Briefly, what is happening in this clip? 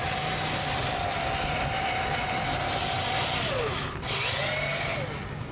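Electric motor and gear whine of a remote-control toy dump truck.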